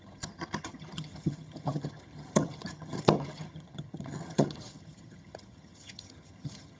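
Hand chisel cutting into a basswood block: a series of short, irregular cuts and scrapes as the blade shears the wood for a stop cut, the loudest about two to four seconds in.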